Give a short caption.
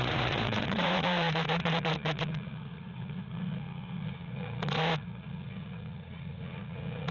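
Yamaha Raptor quad bike engine running on the move, its pitch rising and falling as the throttle is opened and eased off again and again.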